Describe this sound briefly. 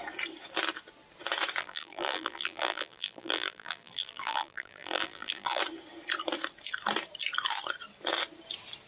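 A person biting and chewing a block of ice coated with passion fruit and sesame seeds: repeated sharp, crackling crunches, with short gaps.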